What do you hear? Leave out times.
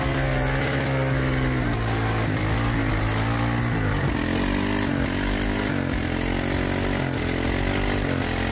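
Quad bike (ATV) engine revving hard, its pitch rising and falling, as the bike churns through deep mud with its wheels spinning.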